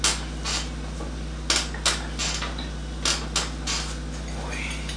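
A series of short, sharp clicks and creaks, about seven of them scattered unevenly, the strongest about one and a half seconds in, as hands press down hard on the back of a person lying on a padded treatment table during a hilot back manipulation. A steady low hum runs underneath.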